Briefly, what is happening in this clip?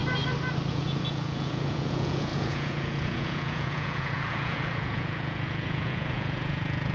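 Motorcycle engine running steadily on the move.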